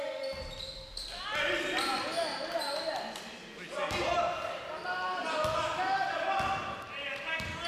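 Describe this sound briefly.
Basketball being dribbled on a hardwood sports-hall court, the ball hitting the floor at irregular intervals, with players' and spectators' voices calling out, echoing in the large hall.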